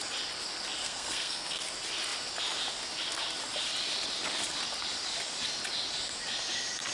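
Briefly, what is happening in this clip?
A steady insect chorus, with occasional short snaps and rustles of leaves and stems as plants are picked by hand in the undergrowth.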